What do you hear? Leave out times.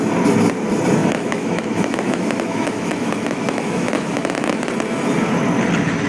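Fireworks display.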